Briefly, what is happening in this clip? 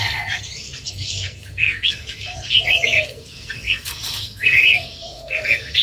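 Spotted doves cooing in short low phrases over the quick, bright chirps of red-whiskered bulbuls and other small songbirds, with a few wing flutters as birds come in to land.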